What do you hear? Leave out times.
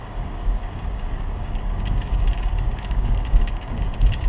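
A car driving: steady low rumble of the engine and tyres on the road.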